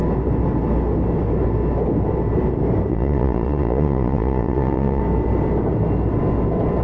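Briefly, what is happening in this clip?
Kintetsu 1031 series electric train running steadily between stations, heard from inside the car: a constant rumble of wheels on rail and running gear.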